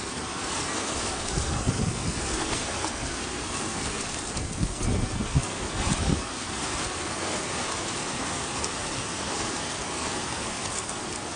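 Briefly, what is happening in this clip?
Heavy rain falling steadily, a dense continuous hiss.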